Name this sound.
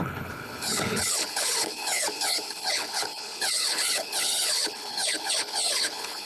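rotary tool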